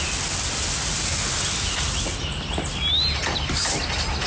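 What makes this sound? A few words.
scrub brush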